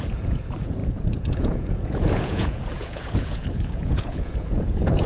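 Wind buffeting the microphone over choppy water, with water sloshing and a few scattered light clicks.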